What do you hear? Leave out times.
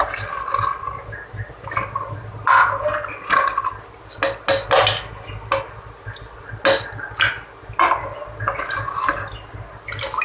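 A ladle stirring soupy rice and dal in an open pressure cooker: wet sloshing and squelching, with irregular knocks and scrapes of the ladle against the pot's metal side.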